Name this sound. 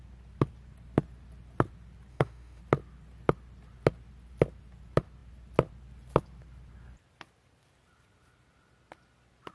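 tool striking wood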